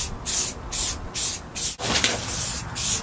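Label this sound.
spray can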